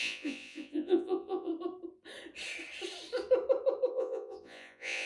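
A woman laughing on purpose, as in laughter yoga, in quick rhythmic bursts of ha-ha-ha. Each of the three rounds is led by a short breathy hiss.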